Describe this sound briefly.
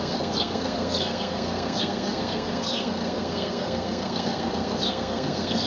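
Steady hum of idling car engines waiting at lowered level-crossing barriers.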